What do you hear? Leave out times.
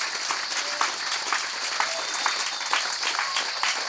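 Audience clapping over a steady high drone of cicadas, with a few faint voices.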